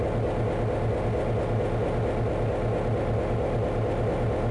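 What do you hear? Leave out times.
Steady, loud drone of a train locomotive running.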